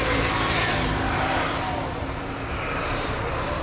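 A motor vehicle's engine running as it passes close by on the road. It is loudest near the start and then eases off.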